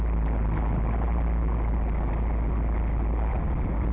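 Small fishing boat's engine running steadily while trolling, very loud and close to the microphone, with a heavy low rumble.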